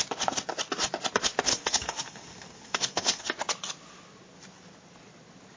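Puppy's claws scratching rapidly at a cardboard box, digging at it, in two quick bouts that stop about three and a half seconds in.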